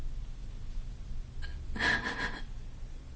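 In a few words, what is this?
breathing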